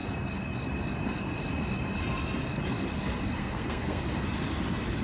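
R142 subway train pulling out of an elevated station, its wheels rumbling steadily on the rails with a faint high wheel squeal. Several short bursts of high hiss come in the second half.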